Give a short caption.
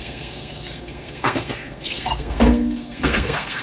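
Kitchen tap water running into a sink while small glass and plastic parts are rinsed, with irregular clinks and knocks of glass and dishware against the sink.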